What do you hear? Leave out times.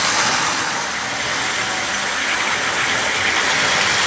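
OO gauge model diesel trains running around sectional track.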